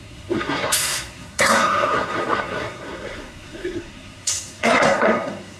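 A wine taster sips red wine and slurps air through it in the mouth, with a noisy sucking hiss about two seconds in. It goes quieter, then brief breathing noises and a short louder sound come near the end, where a glass clinks as it is set down.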